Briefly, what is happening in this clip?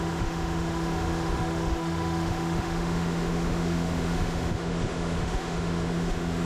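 9.9 hp outboard motor running at a steady speed with a boat under way, over a steady hiss.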